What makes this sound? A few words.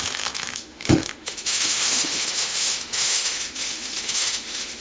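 aluminium foil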